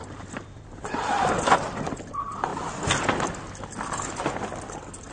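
Trailer's tarpaulin side curtain being pulled along its rail, rustling and scraping with a few clicks and a short squeak about two and a half seconds in, as its rollers catch in the track.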